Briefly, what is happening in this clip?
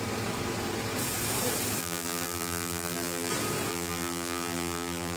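Steady hum of workshop machinery with several held tones.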